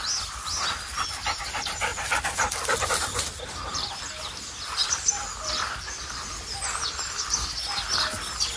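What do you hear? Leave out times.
A dog panting, faint.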